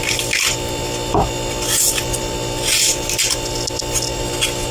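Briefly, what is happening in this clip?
Small kitchen knife paring and scraping the flesh of a soft, overripe apple: a run of short, irregular scrapes and cuts.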